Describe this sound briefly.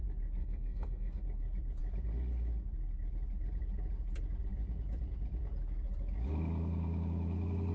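1968 Dodge Charger's 383 V8 and exhaust heard from inside the car while driving: it cruises steadily.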